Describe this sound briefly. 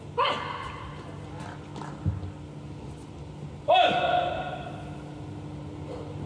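Badminton doubles rally.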